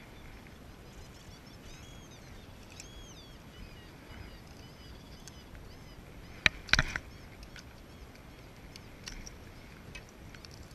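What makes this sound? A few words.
bird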